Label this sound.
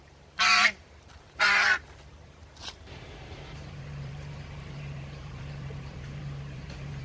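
goose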